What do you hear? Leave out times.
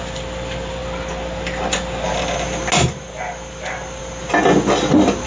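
Kitchen things being handled.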